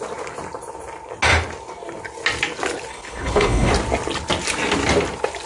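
A hand mixing pieces of beef tripe and head meat with chopped herbs, onion and spices in a metal pot: soft wet handling noise with small clicks, and one sharp knock about one and a half seconds in.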